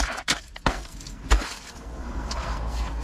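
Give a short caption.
Clamshell post-hole digger working wet pea gravel and muddy water: irregular crunching and scraping of stones, sloshing and thunks as the blades bite and the spoil is lifted out.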